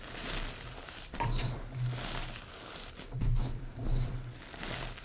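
Fingers crumbling and raking through powdery reformed gym chalk in a bowl: soft crunching and sifting in uneven bursts, with two louder bumps, about a second in and again past the middle.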